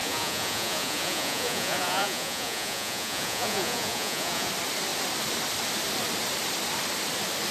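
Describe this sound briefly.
Loud, steady rush of muddy floodwater tumbling through the overflow channel of a lake that is full and spilling over its weir.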